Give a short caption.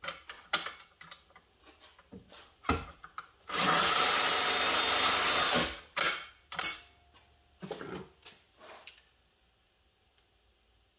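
Clicks and knocks of brass and tools being handled.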